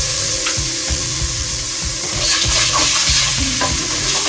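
Spice masala with ginger-garlic paste sizzling in hot oil in a pot over a low flame, while a spoon stirs it, with irregular clicks and scrapes of the spoon against the pot.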